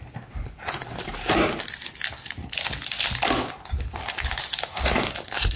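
Foil wrapper of a Pokémon Cosmic Eclipse booster pack crinkling and tearing as it is handled and torn open, starting about half a second in with crackling in quick irregular bursts.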